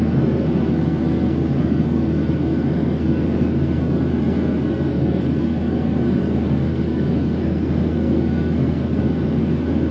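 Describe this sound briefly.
Steady cabin drone of a Boeing 737-700 in flight: its CFM56-7B jet engines and the airflow over the fuselage as a constant rush, with a few steady hum tones over it.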